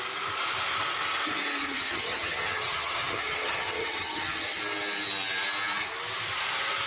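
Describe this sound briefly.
Angle grinder cutting into rusted car-body sheet metal at the wheel arch. It runs loud and almost unbroken, with its whine sagging and recovering in pitch as the disc bites.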